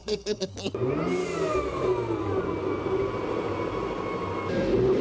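BMW saloon engine with a bonnet-mounted supercharger revving on a chassis dyno: the engine note climbs, then holds at high revs. The supercharger gives no boost; the owners say it has failed.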